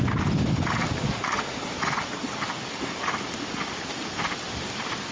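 A horse's hoofbeats on arena sand in a steady rhythm, a little under two a second, louder in the first half and fading as the horse moves away.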